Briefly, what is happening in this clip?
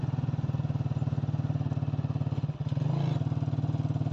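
Motorcycle engine running steadily under way.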